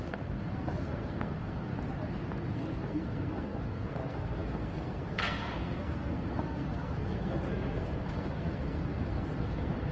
British Library, Greater London, Vereinigtes Königreich - British Library, London - Venue ambience a few minutes before the 'In the Field' symposium
British Library, London - Venue ambience a few minutes before the 'In the Field' symposium.
Five minutes later 'In the Field' - a symposium 'exploring the art and craft of field recording' - was opened vis-à-vis in the British Library's conference center. Presenters included Ximena Alarcón, Angus Carlyle, Des Coulam, Peter Cusack, Simon Elliott, Felicity Ford, Zoe Irvine, Christina Kubisch, Udo Noll – Radio Aporee, Cheryl Tipp, David Vélez, Chris Watson, and Mark Peter Wright.
[I used a Hi-MD-recorder Sony MZ-NH900 with external microphone Beyerdynamic MCE 82].
London Borough of Camden, UK, February 2013